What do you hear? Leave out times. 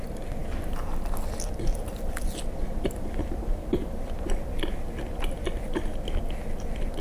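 Close-miked eating of a glazed doughnut.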